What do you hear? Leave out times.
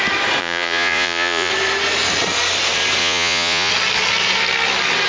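Motorcycle engine running at speed as the bike goes past on the track.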